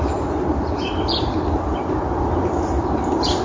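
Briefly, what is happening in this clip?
Small birds chirping.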